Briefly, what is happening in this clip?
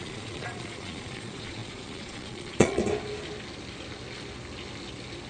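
Steady sizzle of chicken pieces frying in a pan of hot oil.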